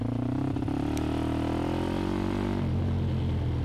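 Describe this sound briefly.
Dirt bike engine running loud and close, its pitch climbing and dropping again and again as the rider accelerates and eases off.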